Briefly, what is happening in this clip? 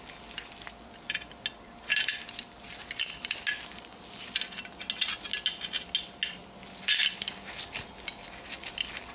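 Two metal belt buckles handled in gloved hands: irregular light clicks and clinks as the buckles touch and are turned over.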